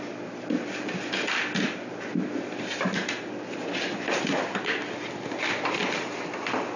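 Great Dane's claws clicking and scraping on a hardwood floor as it crawls along on its belly: irregular taps and short scuffs, about a dozen in all.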